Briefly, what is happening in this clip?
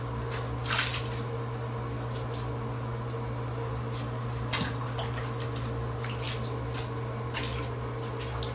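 Small splashes and drips of guinea pigs moving about in shallow bathwater, about a dozen short separate splashes with a few louder ones, over a steady background hum.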